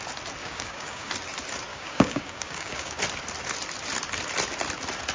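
Thin plastic packaging bags crinkling and rustling as they are handled and opened, with one sharp click or snap just under two seconds in.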